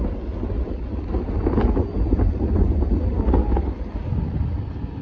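Wind buffeting the microphone over the low rumble of a moving motorcycle.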